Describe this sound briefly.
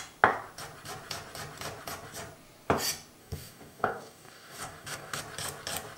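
Chef's knife slicing garlic cloves on a wooden cutting board.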